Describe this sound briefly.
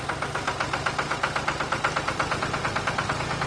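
A motor running with a rapid, even knocking.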